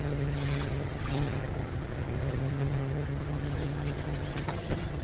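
Steady low outdoor rumble with a faint continuous hum and a few light ticks.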